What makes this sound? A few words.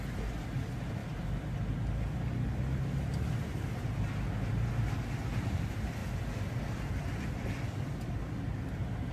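car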